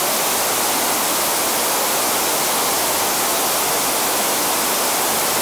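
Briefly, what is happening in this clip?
Tukad Cepung waterfall pouring down through a narrow rock cleft into a pool: a steady, loud rush of falling water.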